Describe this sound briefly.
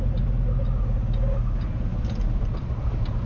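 Semi truck's diesel engine idling steadily.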